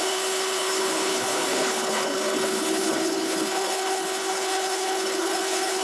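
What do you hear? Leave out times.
A hobby CNC router's rotary tool spins at a steady high-pitched whine as its bit engraves cardboard.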